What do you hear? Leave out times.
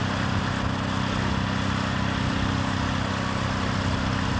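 Small gasoline engine running steadily at one constant speed: the power unit of a hydraulic rescue tool ("jaws of life") driving its spreader-cutter.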